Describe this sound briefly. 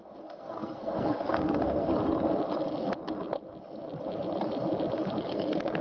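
A cyclocross bike ridden at race pace over a rough course: continuous rolling tyre noise and rattling from the bike, with many small knocks.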